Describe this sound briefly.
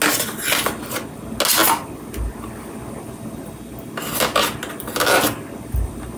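A metal spoon scraping margarine out of its tub and tapping against the rim of a mixing bowl: a handful of short, faint clicks and scrapes with a few soft thumps in between.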